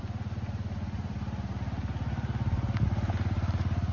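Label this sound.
motorcycle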